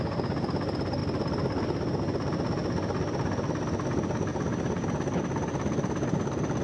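English Electric Class 20 diesel locomotive running under power, its eight-cylinder engine giving a loud, steady rattling rumble. Over it is a high turbocharger whistle that rises slowly in pitch, heard close up from the cab side.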